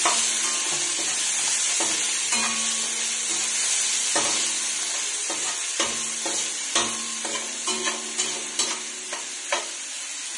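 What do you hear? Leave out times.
Chopped onions and cumin seeds sizzling in hot oil in a kadai while being sautéed, stirred with a spatula that scrapes and taps against the pan.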